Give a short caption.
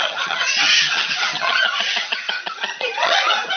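People laughing hard in choppy bursts.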